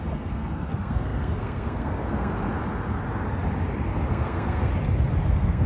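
Street traffic noise: a steady rumble of road traffic, swelling a little mid-way as a car passes.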